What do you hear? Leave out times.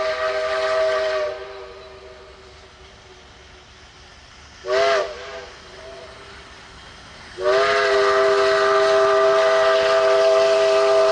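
Southern 2-8-2 No. 4501's steam whistle sounding several notes together.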